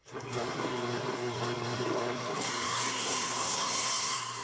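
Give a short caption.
Table saw running and ripping 1x12 boards to width, a loud steady whine with the blade cutting through the wood.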